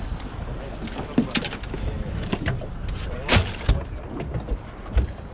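Knocks and clatter of handling on a boat deck, the sharpest around the middle as a plastic cooler lid is opened, over a steady low rumble.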